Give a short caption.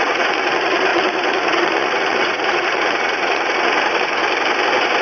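Sewing machine running steadily without pause, sewing a straight stitch through fused applique fabric under an open-toed darning foot with the feed dogs up.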